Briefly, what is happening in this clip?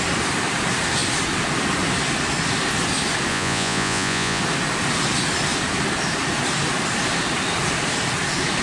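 Steady running noise of an automated carton-packing line: robot, conveyors and pneumatics with a constant hiss and faint repeated ticks.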